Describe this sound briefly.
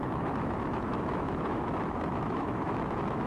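Triumph Daytona 675's three-cylinder engine running steadily under heavy wind rush on the microphone as the motorcycle rides at road speed; a loud, even drone with no rise or fall.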